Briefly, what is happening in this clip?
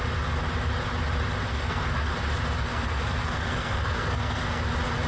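Combine harvester and the tractor pulling the grain cart beside it running steadily with a heavy diesel rumble as the combine harvests corn and unloads grain.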